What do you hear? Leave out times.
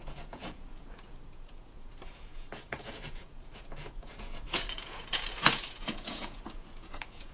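Measuring-and-marking handling noise: a tape measure being worked, small clicks, and several short, scratchy strokes of a pencil on a wall panel.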